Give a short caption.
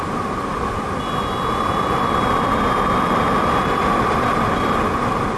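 Airflow rushing over the camera microphone during paraglider flight, rising and falling gently. Over it a paragliding variometer gives faint, high, short beeps in groups.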